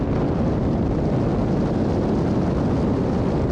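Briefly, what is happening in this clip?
Caterham 420R's 2.0-litre Ford Duratec four-cylinder engine running hard at racing speed, heard from the open cockpit. Heavy wind rush over the camera microphone mixes with it, loud and steady throughout.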